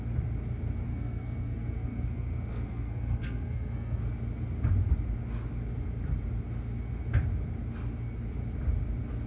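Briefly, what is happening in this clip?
Steady low machine hum with a faint high whine over it, like room air-conditioning or gym equipment running. A few light knocks and taps come through it.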